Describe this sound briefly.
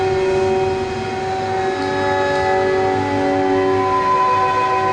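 Recorded backing track for a mime act, played over loudspeakers.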